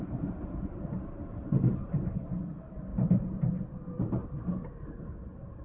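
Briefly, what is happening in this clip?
Nankai 1000-series electric train heard from inside the car while running at speed: a steady low rumble of wheels on rail, broken by a few louder clacks as the wheels pass rail joints.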